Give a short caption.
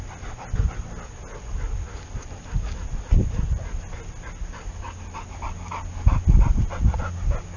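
A dog panting hard close to the microphone in quick, rhythmic breaths, with a few low thumps.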